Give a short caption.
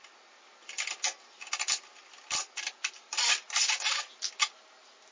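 Irregular metallic clinks, knocks and scrapes of hand tools and a steel bracket being handled and fitted in a car's engine bay.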